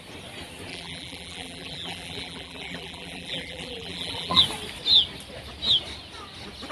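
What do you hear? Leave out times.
Chickens clucking and calling.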